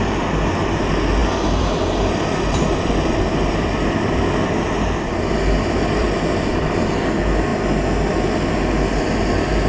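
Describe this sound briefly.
Two gas torches burning with a steady roar, one melting gold in a melt dish and the other heating the ingot mold.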